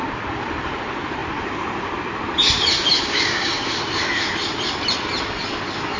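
Water poured from a steel bowl into a pressure cooker of soaked kidney beans, splashing in suddenly about two and a half seconds in and then tailing off, over a steady background hiss.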